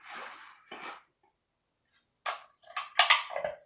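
Shims being worked out from between a piston and a steel 4L60E reverse input drum: a scuffing rustle in the first second, then, after a pause, a run of light clinks and taps in the last second and a half.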